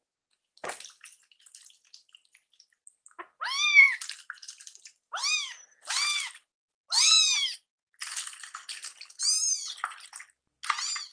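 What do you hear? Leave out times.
Young kittens meowing.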